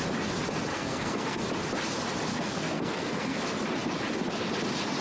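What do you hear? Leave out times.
Steam-hauled passenger train running along the line, heard from a carriage window.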